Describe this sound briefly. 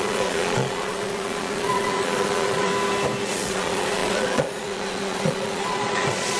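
Haas VF-3SS CNC vertical machining center running: a steady mechanical hum over a hiss.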